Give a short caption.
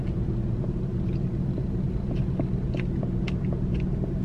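A person chewing a bite of soft iced doughnut with her mouth closed, faint scattered mouth clicks, over the steady low hum of the car she sits in.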